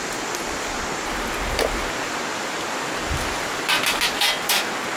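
Steady rush of river rapids, with a quick run of about five sharp snaps about three and a half seconds in: dry twigs broken by hand into kindling for a small twig stove.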